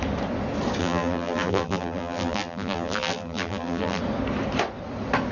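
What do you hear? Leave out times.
Eyeshadow palette and its box being handled and unpacked: irregular sharp clicks and rustles of packaging.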